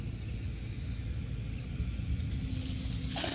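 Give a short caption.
Cast net splashing into and out of lagoon water.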